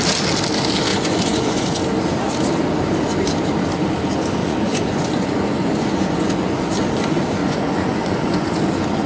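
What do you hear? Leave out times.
Steady cabin noise of an Airbus A319 on final approach: the rumble of its CFM56 engines and the rush of airflow over the extended flaps, heard from inside the cabin, even in level, with a faint steady hum.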